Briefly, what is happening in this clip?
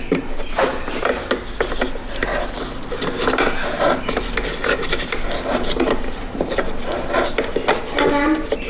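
Roof crossbar foot being tightened down by hand with a small tool: a busy run of short clicks and scraping of metal against the plastic and metal bracket.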